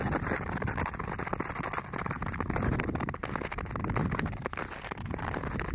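Nordic skate blades gliding and scraping over thin snow on natural lake ice, heard as a dense, steady crackle of many small clicks.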